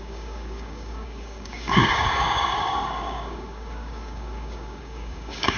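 A man's audible sigh, a breathy exhale about one and a half seconds in that fades out over a second or so, against faint room tone.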